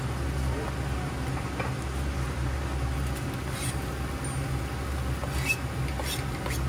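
Kitchen stove noise, a steady low hum under a hiss, with a few light knife clicks and scrapes as chopped onion is pushed off a plastic cutting board into a frying pan, about four seconds in and again around six seconds.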